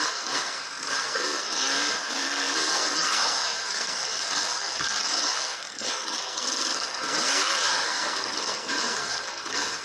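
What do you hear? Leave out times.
Enduro dirt bike engine revving up and down as it is ridden over rough singletrack, with several short, louder surges of throttle.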